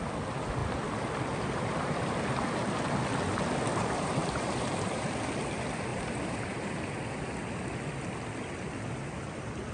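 Steady rush of water, swelling a little toward the middle and easing off near the end.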